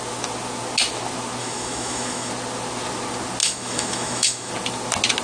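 Sharp metallic clicks of steel parts in an AR-15 lower receiver, four of them spread over several seconds with a few faint ticks after the last, as the trigger pin is pushed through the receiver and pushes the alignment punch out ahead of it.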